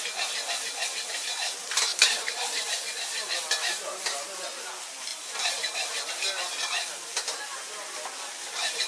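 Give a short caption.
Egg fried rice sizzling in a wok as a metal ladle stirs and scrapes it, with sharp clanks of the ladle against the wok at irregular moments.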